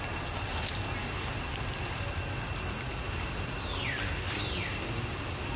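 Outdoor ambience with a steady faint high tone and a low rumble. A sharp click comes about half a second in. Two short animal calls fall steeply in pitch around three and a half seconds in.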